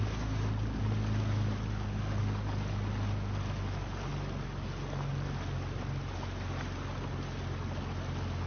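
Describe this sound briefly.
A motorboat engine running steadily, with wind buffeting the microphone.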